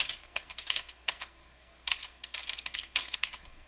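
Typing on a computer keyboard: quiet, irregular runs of key clicks with short pauses between them.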